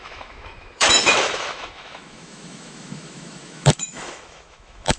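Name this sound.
pistol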